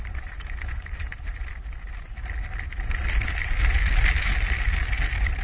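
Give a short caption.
Wind buffeting the microphone as a steady low rumble.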